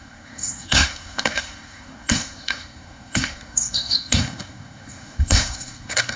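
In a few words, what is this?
hoe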